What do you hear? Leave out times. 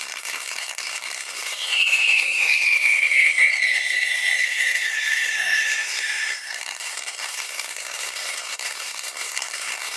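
Firework fountain hissing steadily as it sprays sparks.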